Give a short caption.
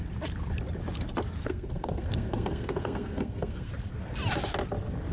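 Steady wind and water rumble on a small boat at sea, with scattered sharp clicks and rustles of a caught California sheephead being handled and unhooked.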